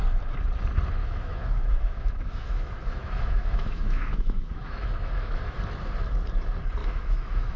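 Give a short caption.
Wind rumbling on an action camera's microphone over water sloshing around a stand-up paddleboard.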